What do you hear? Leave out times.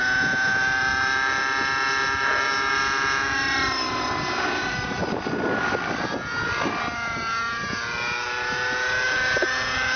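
Thunder Tiger Raptor 50 nitro RC helicopter flying manoeuvres: its two-stroke glow engine and rotors run continuously, the pitch sliding up and down as it flies.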